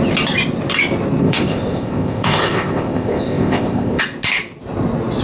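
Ceramic bowls clinking against an aluminium cooking pot and being set down on a countertop as ingredients are tipped in: a series of short, sharp knocks, the loudest two close together about four seconds in.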